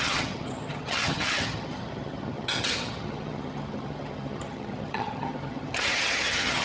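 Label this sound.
impact driver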